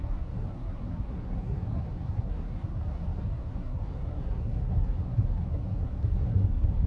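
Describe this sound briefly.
Road and tyre noise inside the cabin of a Waymo Chrysler Pacifica minivan cruising at speed.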